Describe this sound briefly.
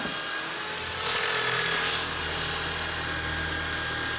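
Electric drill, a 600-watt motor, spinning a Wolfcraft drill-driven transfer pump that is pumping diesel.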